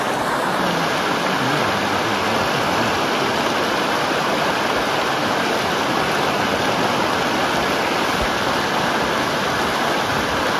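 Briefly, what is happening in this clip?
Shallow mountain creek rushing over rocks, a steady rush of flowing water.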